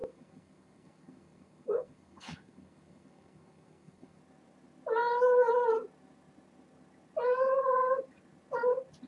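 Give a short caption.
Kittens meowing.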